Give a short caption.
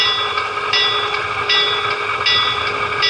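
Model freight train running along the layout, heard from on board.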